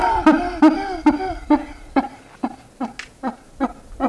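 A man laughing hard in a long run of 'ha' bursts, about two or three a second, loudest in the first second and fading after.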